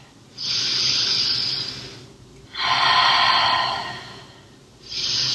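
A woman breathing audibly and slowly while holding a yoga balance pose: three long breaths, each about a second and a half, with short pauses between them.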